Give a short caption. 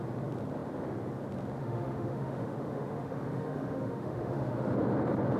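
Lockheed Super Constellation's four radial piston engines droning steadily on the landing approach, gear and flaps down.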